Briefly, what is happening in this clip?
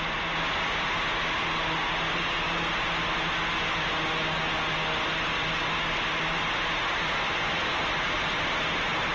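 Steady hum of the Gaui 500X-S multicopter's electric motors and propellers, heard through its onboard FPV audio link under a loud, constant hiss.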